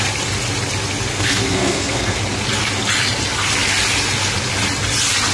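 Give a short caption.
Chicken pieces sizzling as they fry in hot oil in a kadai, stirred with a wooden spatula that scrapes against the pan now and then.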